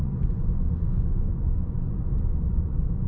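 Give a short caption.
In-cabin noise of a Toyota Corolla Touring Sports 2.0 Hybrid cruising at high speed on the autobahn: a steady low rumble of its 2.0-litre four-cylinder petrol engine with tyre and wind noise, heard from inside the car.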